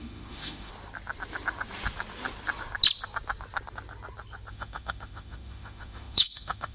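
A groundhog (woodchuck) gives two short, sharp, high-pitched chirping whistles about three seconds apart, the agitated call of an animal standing its ground at a fence.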